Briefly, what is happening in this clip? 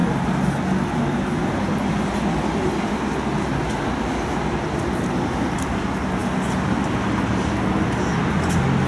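Busy city street ambience: steady traffic noise from road vehicles with a low, even hum.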